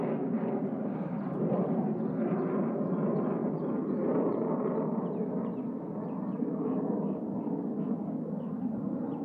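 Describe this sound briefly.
Roar of Blue Angels jets passing overhead.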